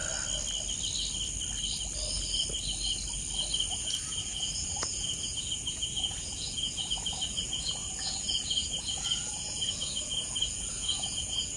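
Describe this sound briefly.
Night chorus of crickets and other insects: a fast, evenly pulsed trill with steady high buzzing and scattered chirps over it.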